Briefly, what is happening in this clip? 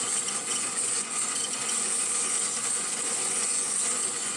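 Super 8 film projector running: a steady mechanical whir and rattle with fine crackling clicks throughout.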